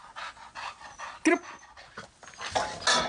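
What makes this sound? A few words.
dog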